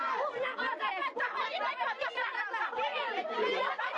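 A group of women's voices talking and calling out at once, loud and overlapping so that no single speaker stands out.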